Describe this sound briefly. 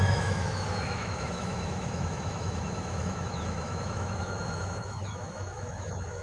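Diesel freight train on metre-gauge track pulling away around a curve.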